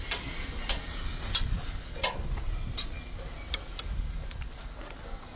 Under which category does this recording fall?
Sound effects > Objects / House appliances